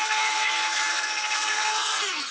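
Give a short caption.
A handheld rotary tool with a conical bit grinds a black blowtorch knob with a steady high whine.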